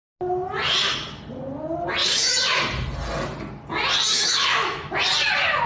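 Cat yowling at another cat in a face-off: four long, raspy, wavering wails, the warning cry of a cat ready to fight.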